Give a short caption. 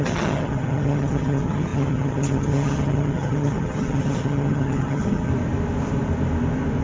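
Steady low mechanical hum, with a few light clicks and metal scrapes as a foil-covered baking tray is slid onto the rack of an open stainless-steel gas oven.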